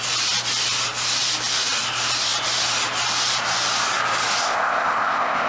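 Acetone-soaked 0000 steel wool pad rubbed back and forth over a lacquered wood buffet top, about two strokes a second, dissolving and lifting the lacquer finish. The rubbing stops about four seconds in.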